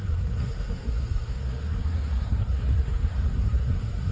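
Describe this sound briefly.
Wind rumbling on the on-board microphone of a Skywalker 1900 FPV plane in flight.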